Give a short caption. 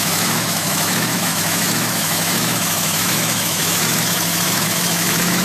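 Supercharged V8 with a roots-type blower in a Holden Gemini, idling loudly.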